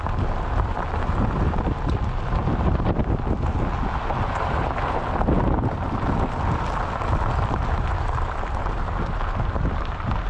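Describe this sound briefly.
Car rolling slowly along a gravel lane, its tyres crunching on the gravel in a steady crackle, with wind rumbling on the microphone at the open window.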